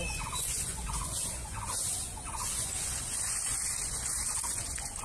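Short, faint bird calls repeating every half second or so over a steady high-pitched hiss and a low rumble.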